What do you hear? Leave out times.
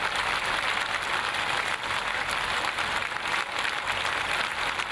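Large crowd applauding steadily, a dense even patter of many hands clapping.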